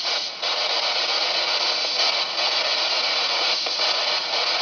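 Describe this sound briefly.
GhostStop S Box spirit box sweeping through radio frequencies in reverse, giving a steady hiss of radio static broken by short clicks and brief dropouts as it steps from station to station.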